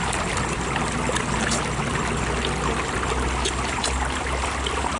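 Small stream trickling steadily over rocks, with a few short, sharp clicks and taps over it.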